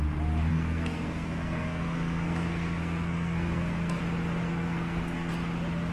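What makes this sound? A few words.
motor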